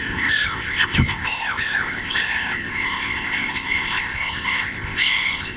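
A large laughing gull breeding colony calling all at once: a dense, unbroken chorus of many overlapping short, arched calls. A brief low thump comes about a second in.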